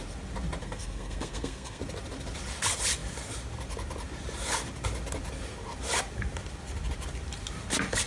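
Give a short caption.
Drawing tool scratching on sketchbook paper: a few single strokes.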